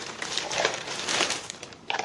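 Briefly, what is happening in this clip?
Clear plastic packaging bags crinkling in bursts as toilet cistern fittings, including the flush valve, are handled and pulled out of them.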